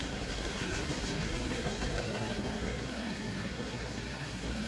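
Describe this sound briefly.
Empty rock train of open-top aggregate cars rolling through a grade crossing.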